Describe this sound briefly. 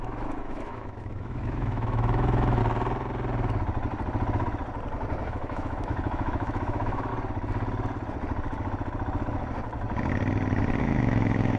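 Motorcycle engine running under load at low speed through soft sand, close to the microphone.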